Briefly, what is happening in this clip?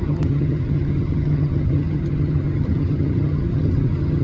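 Steady low rumble from inside a moving vehicle.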